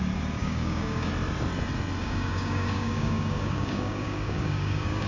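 2023 Honda Transalp's 755 cc parallel-twin engine heard from the rider's seat as the bike pulls away and speeds up, with wind rush over it. The engine note drops about half a second in, then runs steady.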